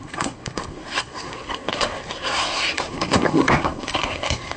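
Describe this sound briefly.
A deck of playing cards being shuffled by hand: irregular soft riffles with scattered sharp snaps and clicks of the cards.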